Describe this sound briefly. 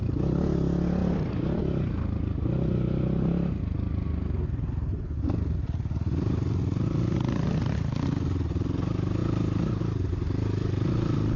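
A motor vehicle's engine running continuously, its note shifting up and down in pitch several times as the throttle changes.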